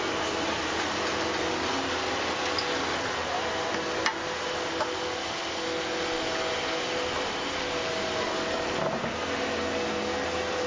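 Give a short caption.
Heavy earthmoving equipment running.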